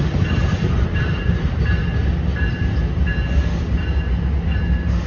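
NJ Transit double-deck commuter coaches rolling past on the rails: a steady low wheel rumble with a high squeal that pulses about twice a second.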